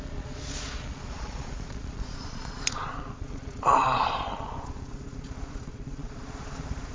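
A low, steady rumbling drone, with a breathy sigh from a person about three and a half seconds in.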